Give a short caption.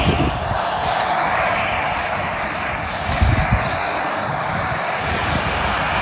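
Turbine engine of a 1:4 scale Tomahawk Aviation F-16 model jet running on the runway.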